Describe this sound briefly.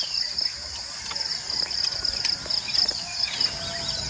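Dusk chorus of insects: a steady, high-pitched, finely pulsing trill.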